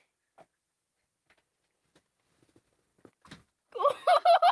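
A few faint clicks and a single knock about three and a half seconds in. Near the end a child's high voice breaks out giggling, in quick repeated pulses.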